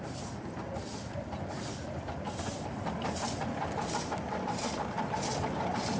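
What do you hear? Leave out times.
Small ridable steam locomotive working along its track with riders aboard.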